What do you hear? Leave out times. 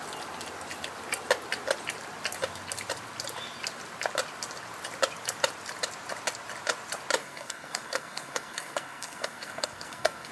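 A Rottweiler gnawing on a large meaty beef bone.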